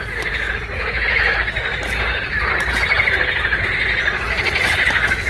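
A chorus of frogs croaking: a steady, fast-pulsing trill that goes on without a break.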